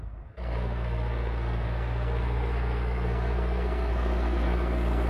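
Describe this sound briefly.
Belarus 820 tractor's four-cylinder diesel engine running steadily under load while pulling a mounted plough through the soil.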